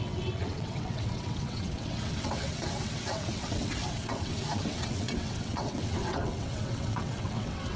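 Chicken, green pepper and onion sizzling in a steel wok while a metal ladle stirs and scrapes through them, knocking sharply against the wok several times. The sizzle grows louder about two and a half seconds in.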